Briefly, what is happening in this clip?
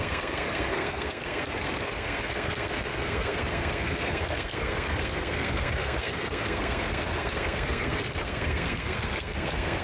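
Heavy rain falling steadily on a paved yard.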